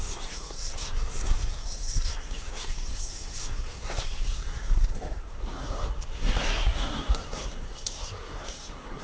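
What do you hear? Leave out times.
Outdoor ambience with birds calling now and then, over a steady low rumble of wind on the microphone.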